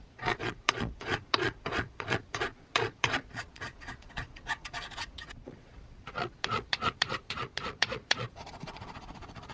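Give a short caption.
A hand file rasping in repeated strokes across the rusty steel threads of an antique spiral jack's screw.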